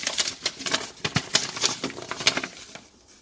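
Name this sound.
packaging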